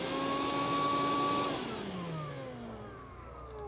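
DeWalt DCV585 FlexVolt 60V brushless dust extractor switched on from its wireless remote: the motor spins up with a rising whine, runs steadily for under two seconds, then is switched off and winds down with a long falling whine.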